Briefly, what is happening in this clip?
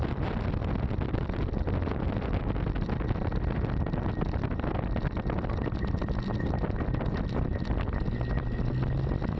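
Small-block Chevy 350 V8 of a hand-built trike running steadily at road speed, with wind buffeting the microphone.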